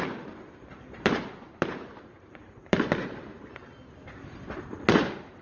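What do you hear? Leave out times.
Fireworks display.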